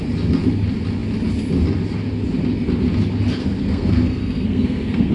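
Steady low rumble of a moving train, heard from inside the passenger carriage as it runs along the track.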